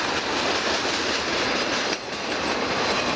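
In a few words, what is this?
freight train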